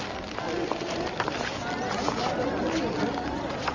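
Busy street crowd ambience: many indistinct voices chattering in the background, with scattered light clicks and knocks.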